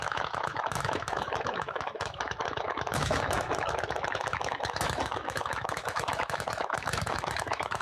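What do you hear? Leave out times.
Batteria alla bolognese firework display: rapid strings of firecracker reports that go off like machine-gun fire. Three loud bursts come with short pauses between them.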